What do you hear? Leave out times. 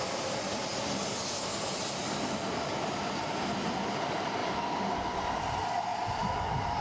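E6 and E5 series Shinkansen cars pulling out and gathering speed past the platform: a steady rush of the passing train with a faint motor whine rising slowly in pitch as it accelerates.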